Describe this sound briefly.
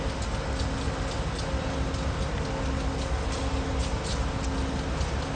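Southern Pacific 4449 steam locomotive and its tender rolling slowly past: a steady low rumble with a constant hum and scattered light clicks.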